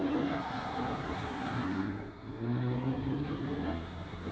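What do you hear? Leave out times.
Car accelerating away hard.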